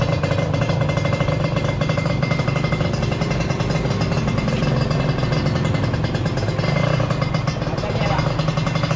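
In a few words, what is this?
motorcycle engine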